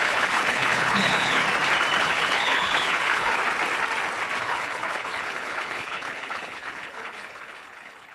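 Audience applauding, with a couple of short whistles about one to two seconds in, fading out near the end.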